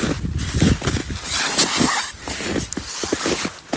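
Footsteps in snow, a series of short, irregular steps as someone walks slowly.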